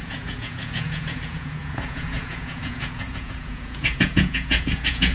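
Paper scratch card being scraped with a plastic scraper, its coating coming off in a rapid run of short scratching strokes. The strokes are faint at first and grow louder from about three and a half seconds in.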